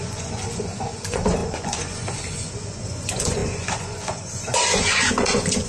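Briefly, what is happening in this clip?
Metal spoon scraping and clattering against a steel pan while stirring chicken pieces.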